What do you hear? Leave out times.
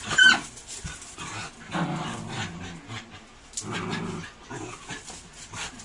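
Several dogs play-fighting, growling and grumbling on and off, with a few short, sharp yips or barks.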